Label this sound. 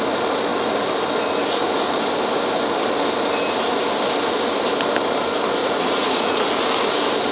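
bus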